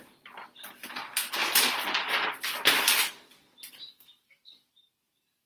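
A large sheet of drawing paper rustling and flapping as it is lifted and held up, the rustling fading out about two and a half seconds in, with a few faint crinkles after.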